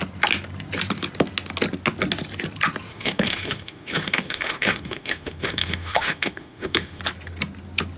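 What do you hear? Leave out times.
Fingers pressing and kneading a large tub of clear slime.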